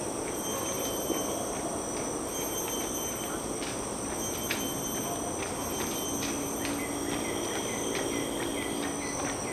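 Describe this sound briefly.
Forest insects calling.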